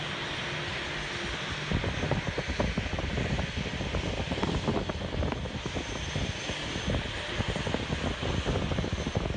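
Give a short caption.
Jet engines of a four-engine Airbus A340 airliner running at taxi power as it rolls past.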